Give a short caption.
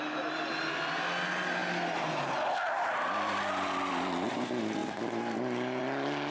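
Rally car engines at high revs, pitch climbing and dropping with several quick gear changes, and tyres squealing as a Mitsubishi Lancer Evolution slides through a tarmac hairpin.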